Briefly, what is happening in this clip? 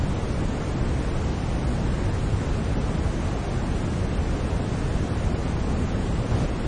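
Waterfall and river rapids rushing, a loud, steady wash of falling and tumbling water with no change or break.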